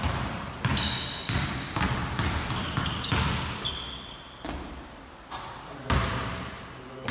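A basketball bounces hard on a hardwood gym floor during dribbling drills. There are about ten sharp, echoing bounces at uneven spacing, with short high-pitched sneaker squeaks in between.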